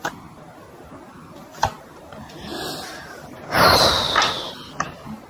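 Off-camera handling noise: a few light clicks and a brief rustling scrape about three and a half seconds in.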